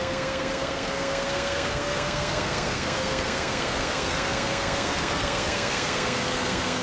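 Onboard sport motorcycle accelerating down a straight, its engine pitch climbing steadily and dropping at upshifts about two and a half and five and a half seconds in, under a heavy rush of wind on the bike-mounted microphone.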